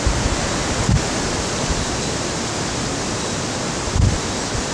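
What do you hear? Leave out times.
Steady rushing background noise with a few short, low thumps.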